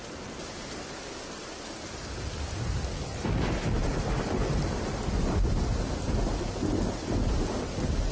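Steady rain with thunder: a loud thunderclap about three and a half seconds in, then rolling rumbles that keep coming over the rain.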